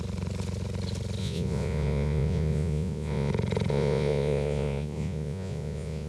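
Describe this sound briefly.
Cheetah purring while the cubs nurse.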